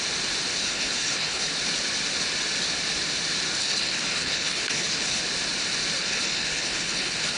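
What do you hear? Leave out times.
Mountain torrent rushing over boulders: a steady hiss of whitewater.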